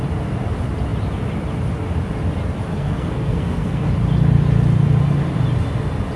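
Low, steady rumble of road traffic that swells for about two seconds from about three and a half seconds in as a vehicle passes.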